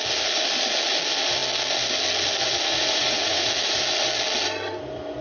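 Flux-core arc welding with a Hynade MTS155 FX welder: the arc's steady crackling hiss, which cuts off sharply near the end as the trigger is released, over a steady machine hum. The welder judges he held this bead a little too long on the thin tubing.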